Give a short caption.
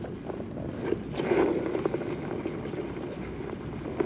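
Handling noise from a fishing rod and tackle held close to the microphone: rustling and scattered small clicks.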